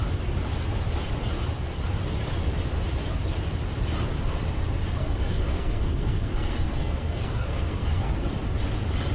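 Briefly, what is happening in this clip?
Open coal wagons of a freight train rolling past at steady speed: continuous low wheel rumble with frequent clanks and rattles from the wagons and wheels over the rail joints.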